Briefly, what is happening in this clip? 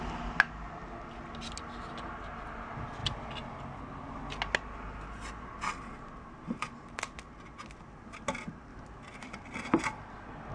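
Plastic lid and foil seal of an ice cream tub being handled and peeled back: scattered sharp crinkles and clicks.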